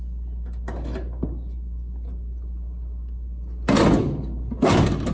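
Sheet-metal lower access panel of a vintage Coroaire WM-90 wall furnace being opened and lowered: a light rattle about half a second in, then two loud clunks about a second apart near the end, each trailing off over about half a second.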